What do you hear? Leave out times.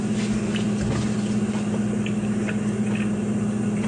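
A steady low hum, with a few faint clicks and soft chewing as a piece of oily baked tortilla is eaten.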